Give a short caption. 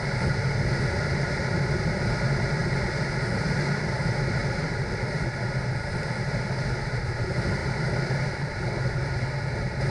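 Motorcycle engine running steadily at cruising speed, with wind noise over it.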